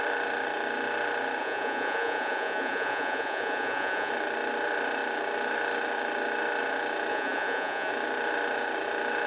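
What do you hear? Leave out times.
Drill press running steadily, a carbide bit cutting into the steel slide of a Glock pistol, with a steady whine that does not change.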